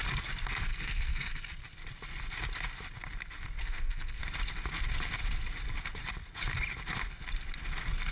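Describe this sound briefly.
Mountain bike ridden fast down a rough dirt trail: a steady low rumble of tyres and wind on the mounted camera, broken by frequent knocks and rattles as the bike hits bumps.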